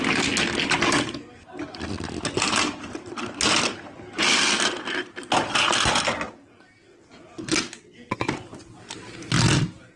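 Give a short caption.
Plastic toy trains being crashed together and clattering on a wooden table.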